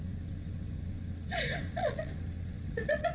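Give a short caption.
Two young women laughing in two short bursts.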